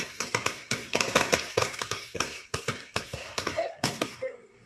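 Paintball markers firing in rapid, irregular pops, several a second, that thin out after about three seconds. A voice calls out briefly near the end.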